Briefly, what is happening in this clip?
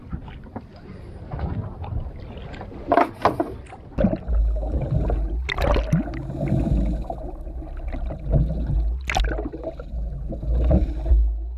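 Water sloshing against a small boat's hull.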